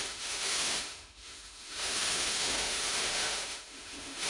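Clear plastic bag crinkling in several bursts as it is pulled off a boxed statue base.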